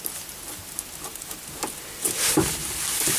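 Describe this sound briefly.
Mini lathe: scattered clicks and knocks of tooling being handled.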